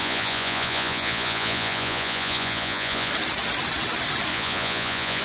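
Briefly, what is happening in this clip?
Steady rain falling on pavement and grass, an even hiss of drops.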